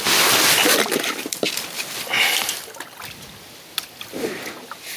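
Water splashing and sloshing, loudest for a second or so after a few short vocal sounds at the start.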